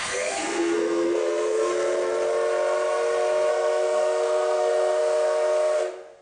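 Whistle of the C11 325 tank steam locomotive blowing one long blast, its departure signal. A burst of steam hiss comes first, then the whistle sounds, sliding up in pitch as it opens, holds steady for about five seconds and cuts off suddenly.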